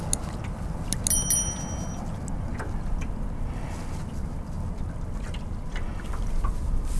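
Wind buffeting the microphone as a steady low rumble, louder from about six seconds in. Faint small splashes of water come from a striped bass held by the lip at the surface. A couple of sharp clicks and a short ringing chime come about a second in.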